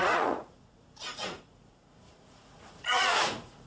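A child's loud wordless screams during a tantrum, in short falling wails: one right at the start, a faint brief one about a second in, and a strong one a little after three seconds. The voice is layered and pitch-shifted by the 'G Major' edit effect, which makes it sound warbled and doubled.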